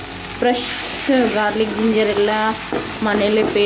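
Sliced onions and masala sizzling in hot oil in a pan while a metal spoon stirs them. A person's voice sounds over the sizzle in several drawn-out phrases.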